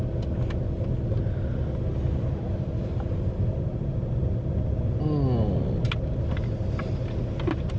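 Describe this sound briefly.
Steady low rumble and hum of a car running, heard inside the cabin.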